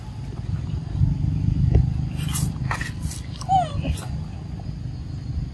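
Baby macaque giving a few short, squeaky arching calls about three and a half seconds in. Just before the calls there are several sharp scuffling and rustling noises as an adult macaque grabs and handles it.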